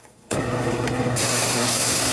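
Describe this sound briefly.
Gouge cutting into a maple log spinning on a wood lathe.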